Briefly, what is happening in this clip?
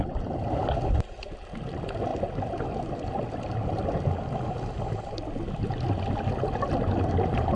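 Muffled underwater gurgling and rumbling picked up by a submerged camera.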